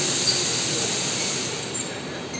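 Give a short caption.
Automatic ton-bag truck loader's overhead gantry and hoist running as it lowers a bulk bag onto a truck: a steady mechanical rumble and hiss.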